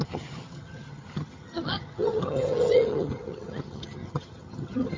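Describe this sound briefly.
Children calling out during a small-sided football game on grass.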